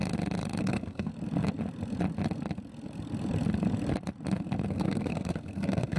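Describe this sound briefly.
Bicycle tyres rolling over a loose gravel road while coasting at about 10 mph: a steady low rumble with frequent small crunches and rattles.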